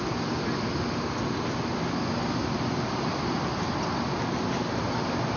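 Steady urban background rumble and hiss, even throughout, with no distinct events.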